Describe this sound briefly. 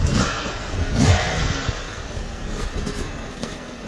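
Dirt bike engine revving as the bike rides over rough ground.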